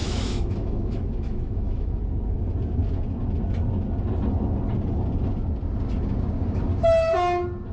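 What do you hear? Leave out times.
Cab of an SNCF AGC multiple unit under way: a steady running rumble with scattered wheel clicks on the rails.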